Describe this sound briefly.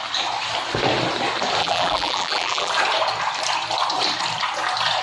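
Water trickling and dripping into standing water, with a few light ticks.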